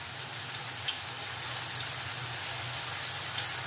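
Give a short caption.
Peanut peyek batter deep-frying in hot oil in a large wok: a steady sizzle.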